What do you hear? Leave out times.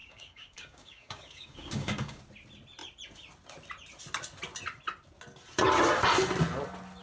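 Young Plymouth Rock and Buff Orpington chickens clucking and peeping in short, high calls.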